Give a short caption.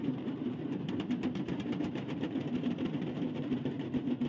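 Dense, steady din of a large packed crowd, with no single voice standing out.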